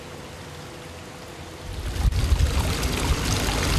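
Hot-spring water pouring from a stone spout into a bath, a steady splashing rush. For the first two seconds only a faint, even water hiss is heard, then the pouring comes in much louder.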